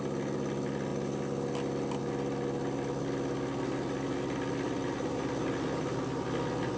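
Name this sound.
milling machine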